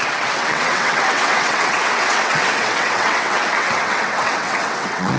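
A large audience applauding, with steady clapping that fades away near the end.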